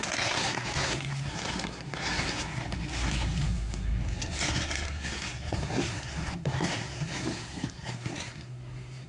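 Crumpled kraft packing paper and bubble wrap rustling and crinkling as bubble-wrapped frames are lifted out of a cardboard box, with scattered light clicks and a few knocks against the box.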